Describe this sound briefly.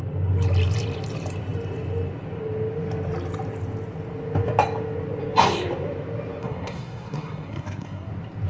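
Liquid sloshing in a large aluminium cooking pot of watery pulao broth, over a steady low hum. A few sharp metal clinks.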